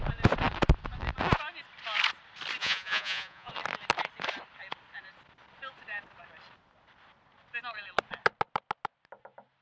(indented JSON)
{
  "title": "Safti Link built to dampen vibration",
  "latitude": "1.34",
  "longitude": "103.68",
  "altitude": "31",
  "timezone": "GMT+1"
}